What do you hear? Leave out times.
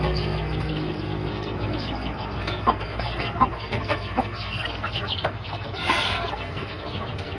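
Chickens clucking while they and a rock pigeon feed from a hand, with many light clicks of pecking and two brief flutters of wings.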